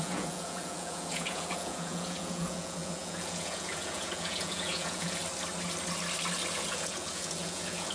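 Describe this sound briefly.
Water running steadily from a hose over a wet dog's coat and splashing down into a plastic tub.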